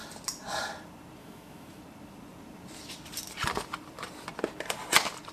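Small cardboard box being handled and pulled open: a run of paper rustles and small sharp clicks and taps from about two and a half seconds in.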